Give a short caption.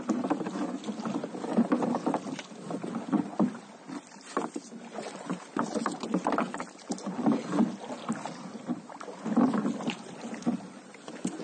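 Water sloshing and slapping against a small boat's hull, with irregular knocks and rustling as a floating gillnet and its floats are fed out over the gunwale by hand.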